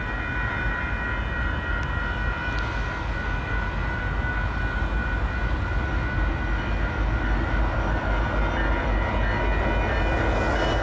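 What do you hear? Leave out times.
Railroad grade-crossing warning bell ringing steadily.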